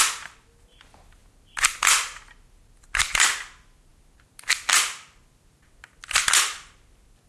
BB gun cocking 2
Pistol cocking : Clicking spring, sliding metal. Recorded on a ZOOM h6 handheld recorder. No processing.
reload, pistol, gun, handgun, OWI, cock